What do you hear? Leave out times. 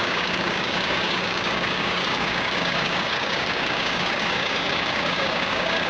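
Fire truck engine running steadily under a loud, even rushing noise.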